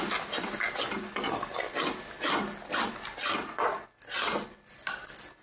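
Metal spatula scraping and stirring a thick masala paste around a metal kadai, about two strokes a second, with one sharper knock against the pan about two-thirds through. The stirring slows and stops near the end. The spices are being fried down with a little water until the oil separates.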